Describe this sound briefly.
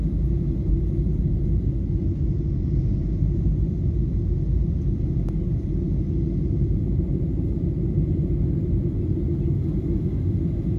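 Steady low rumble of engine and airflow noise inside the cabin of a Boeing 737-800 in flight, heard from a window seat. It comes mainly from the CFM56-7B turbofans and the air rushing past the fuselage.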